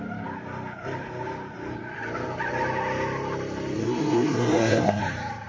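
A car doing donuts on asphalt: the engine revs hard and the rear tyres squeal and skid as it spins. The revs climb to a peak about five seconds in and then fall.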